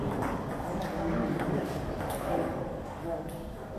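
Table tennis balls clicking off bats and tables in quick, irregular knocks from several rallies at once.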